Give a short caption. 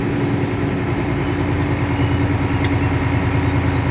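Fire truck's engine running as the truck drives, heard from the cab: a steady low rumble with a fast, even pulsing.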